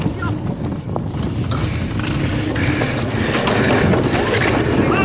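Wind buffeting a bike-mounted action camera's microphone, over the steady rumble of knobby cyclocross tyres rolling fast across bumpy grass.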